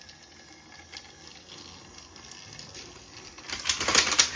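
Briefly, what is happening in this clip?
Battery-powered TrackMaster toy engine whirring along plastic track.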